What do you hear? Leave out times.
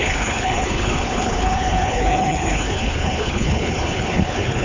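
A red London double-decker bus close by, its engine a steady drone over street traffic.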